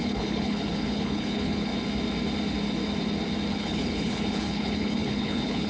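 A steady low machine hum fills the room, with faint rustling of plastic wrapping about three and a half seconds in as hands dig through a cardboard box.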